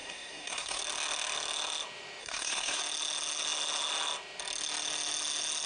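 Skew chisel cutting a wooden pen blank spinning on a lathe's pen mandrel: a clean scraping cut that starts about half a second in and comes in three passes with two short breaks, over the lathe's steady running.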